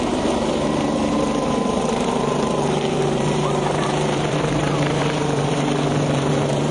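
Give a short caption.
A rescue helicopter hovering low, its turbine engines and rotor running steadily: a constant dense noise with steady low tones and a fast rotor beat underneath.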